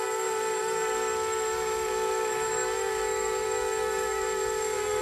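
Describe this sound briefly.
Quadcopter's electric motors and propellers whining steadily, close up from its onboard camera.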